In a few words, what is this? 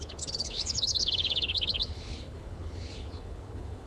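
bird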